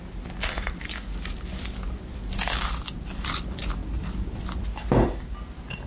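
A plastic rice paddle scrapes and digs through corn rice in a pot, crunching on a scorched, overcooked crust. A run of crunchy scrapes is followed by a dull thump about five seconds in and a short ringing clink near the end.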